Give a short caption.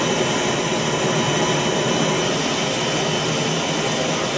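Ilyushin Il-112V's twin Klimov TV7-117ST turboprop engines running steadily as the aircraft taxis, a continuous loud engine noise with deep steady propeller tones.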